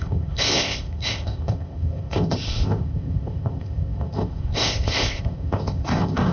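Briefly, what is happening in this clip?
Cordless drill driving a screw into a TV wall-mount bracket in a few short bursts, with scattered clicks between them.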